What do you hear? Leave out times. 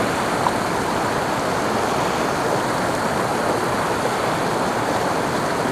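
Shallow river water rushing and churning over rocks in a riffle, a steady even rush.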